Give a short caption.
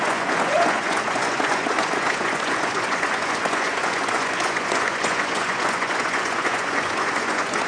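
Large crowd applauding steadily, a dense, continuous sound of many hands clapping.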